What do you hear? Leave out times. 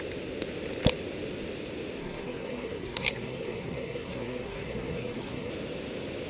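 Steady rushing of a nearby forest creek, with a few sharp snaps of sticks underfoot.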